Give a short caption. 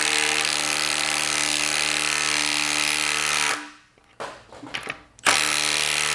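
Milwaukee cordless impact driver hammering a half-inch lag screw into wood through a 3/4 inch impact socket.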